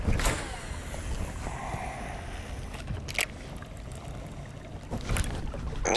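Baitcasting reel during a cast and retrieve: a faint whir for a couple of seconds, then one sharp click about three seconds in, with a few softer clicks near the end.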